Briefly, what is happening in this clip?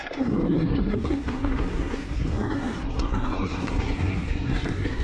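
Electric mountain bike riding down a rough dirt trail: tyres rolling over the ground and the bike rattling, with wind buffeting the microphone.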